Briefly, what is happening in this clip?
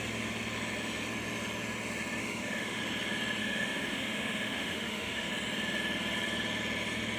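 Engine of a heavy road-building machine running steadily at an even pitch.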